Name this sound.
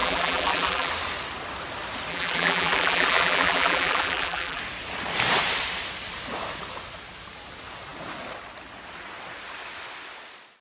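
waves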